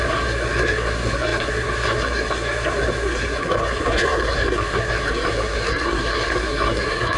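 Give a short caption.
Deutz-Fahr 5100G tractor's diesel engine running steadily while the tractor drives along a dirt track pulling a hay trailer, heard from inside the cab. Light rattles and knocks run through it.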